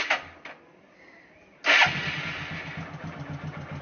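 A short burst of noise at the very start. About two seconds in, a Hero Glamour motorcycle's single-cylinder four-stroke engine starts and settles into a steady, evenly pulsing idle.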